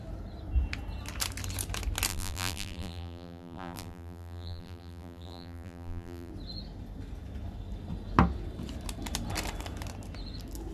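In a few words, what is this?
candy packaging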